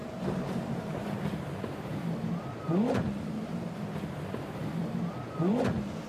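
Four Mercury 350 outboard engines on a Scout center-console boat running at speed through rough water. Twice the engine note swells and sweeps up and back down as the hull leaps off the waves.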